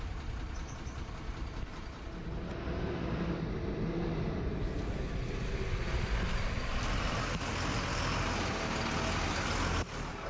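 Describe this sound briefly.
Tata tipper truck's diesel engine running at idle.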